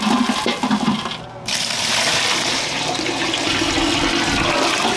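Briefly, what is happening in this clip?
Hot sautéed greens tipped from a metal pan into a stainless steel pot, with a few sharp metal clinks and scraping.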